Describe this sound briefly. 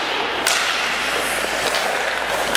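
Ice-rink practice sounds close up: hockey skate blades scraping and carving the ice in a steady hiss, broken by sharp knocks of pucks striking sticks, pads and the net.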